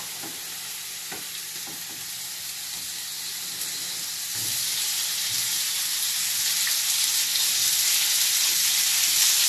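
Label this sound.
frying meat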